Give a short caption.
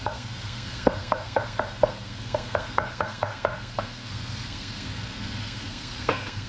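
Chef's knife dicing a white onion on a cutting board: runs of quick, crisp chops with short pauses between them. Under them, pork sizzling steadily as it browns in the pot.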